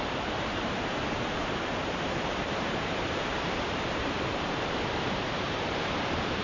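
Steady, loud rushing noise of wind and running water.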